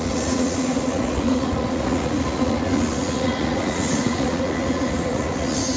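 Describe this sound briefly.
Intermodal freight train's flatcars rolling steadily past with a constant rumble and hum, and brief high-pitched wheel squeals now and then.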